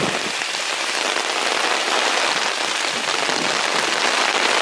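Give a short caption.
Hard, wind-driven rain pouring down on garden plants: a dense hiss that swells and eases over the stretch.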